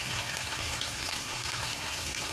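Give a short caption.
Boneless chicken searing in a hot frying pan: a steady sizzle with frequent small crackles.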